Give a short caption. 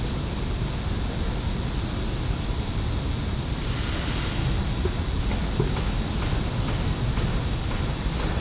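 A continuous chorus of insects making a steady high-pitched drone that neither rises nor falls.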